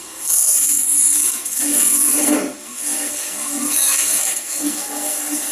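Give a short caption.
Handling noise.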